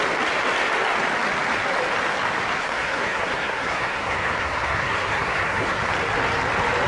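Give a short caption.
Concert audience applauding steadily after the piece ends.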